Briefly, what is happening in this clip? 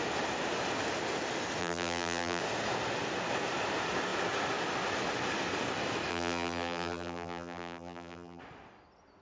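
Freight train passing close by at speed: an Alstom Prima electric locomotive hauling a long rake of flat wagons loaded with steel coils, with a steady, loud rolling and rattling of wheels on rail.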